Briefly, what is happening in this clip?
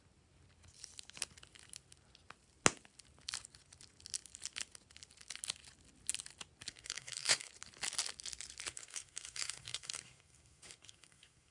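Hands squeezing and working slime and its mix-ins, making dense bursts of crackling and crinkling, as when foam-bead slime is pressed. A quieter middle stretch, as soft slime is stretched, holds scattered clicks and one loud sharp click.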